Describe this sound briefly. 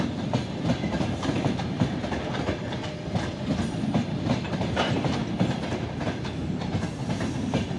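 Passenger train passing at speed behind a VL82M dual-system electric locomotive.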